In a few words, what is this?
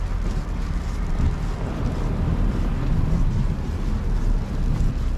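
wind and traffic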